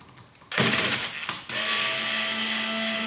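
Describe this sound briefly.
Cordless power screwdriver backing out a gear cover screw on a Traxxas Stampede 4x4.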